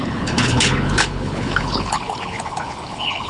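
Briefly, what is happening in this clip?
Camping stove and cookware being handled: clinks and knocks of metal, a red fuel bottle being fitted to the stove, and noisy pouring or hissing.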